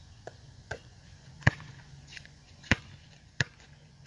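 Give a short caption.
Basketball being dribbled on an asphalt court.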